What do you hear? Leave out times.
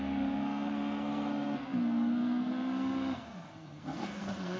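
Rally-prepared 1980 Toyota Celica RA40's engine revving hard, its pitch repeatedly climbing and dropping with throttle and gear changes.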